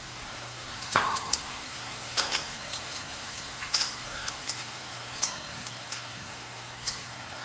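A series of about ten sharp, irregular knocks and taps, the loudest about a second in with a short ring after it, over a steady low hum.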